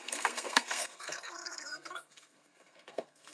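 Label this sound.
packaging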